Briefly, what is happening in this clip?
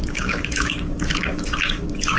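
A chihuahua's wet mouth sounds as it eats chicken.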